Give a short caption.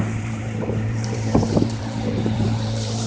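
Boat motor running at a steady cruising speed, an even low hum, with wind noise on the microphone.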